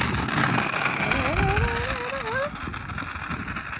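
A child's kick scooter rolling down a rough concrete ramp and onto tarmac, its small wheels giving a steady rolling noise that is loudest in the first two and a half seconds. About a second in, a voice gives one long wavering call that rises in pitch.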